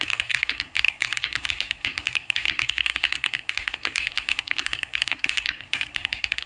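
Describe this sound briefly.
Continuous typing on a Cub65 65% mechanical keyboard with a polycarbonate flex-cut plate, lubed Ceptify Polar Panda tactile switches (Krytox 205g0) and GMK keycaps: a steady stream of key clacks that starts abruptly.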